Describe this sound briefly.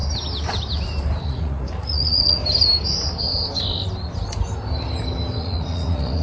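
Small birds chirping and calling again and again over a steady low background rumble.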